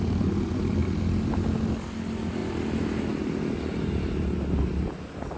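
Motorcycle engine running on the move, with road and wind noise; the sound drops noticeably about four and a half seconds in.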